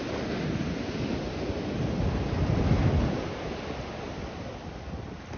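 Ocean waves breaking on the shore and washing up the sand, with wind buffeting the microphone. A wave crashes right at the start, another surges about two to three seconds in, and the wash then fades.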